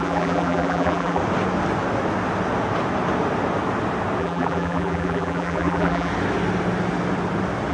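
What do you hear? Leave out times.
Vintage Melbourne tram of the Seattle Waterfront Streetcar running along its track.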